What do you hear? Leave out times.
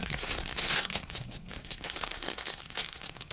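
Clear plastic tool packaging crinkling and crackling as hands work it and cut it open, a dense run of irregular crackles.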